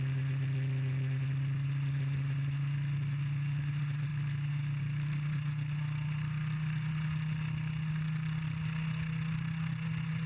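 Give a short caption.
IAME Leopard 125cc two-stroke kart engine running hard, heard on board.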